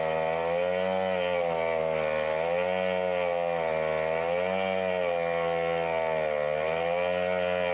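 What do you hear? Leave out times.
Stihl MS 070, a large two-stroke chainsaw, running at high revs while cutting through a thick mango trunk.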